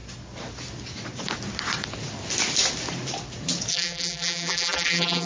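A few sharp clicks of dog claws on a wooden parquet floor, then soft wet licking and slurping as a basset hound licks a poodle's face.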